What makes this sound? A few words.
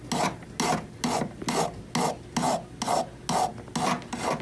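hand file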